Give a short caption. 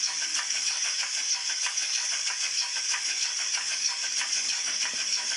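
Model steam locomotive running steadily on its track, heard from a camera riding on the train: a loud, even hiss with a fine fast rattle.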